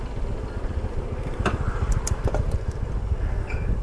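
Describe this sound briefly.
Low rumble of wind and road noise on the microphone of a bicycle being ridden uphill.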